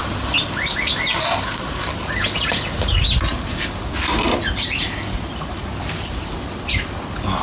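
A metal spatula knocks against an iron wok a few times, the loudest clinks about three and four seconds in, as a purple yam cake fries in oil. Birds chirp now and then in the background.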